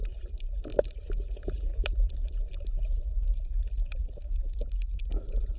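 Underwater ambience: a steady low rumble under a bubbling, gurgling wash of water with scattered small clicks, one sharper click about half a second in.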